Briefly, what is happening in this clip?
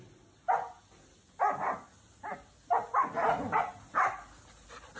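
Standard poodles barking: a string of short barks, some coming in quick clusters, with brief quiet gaps between.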